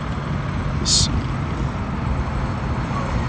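Steady low background rumble with a constant low hum. A brief high hiss about half a second in.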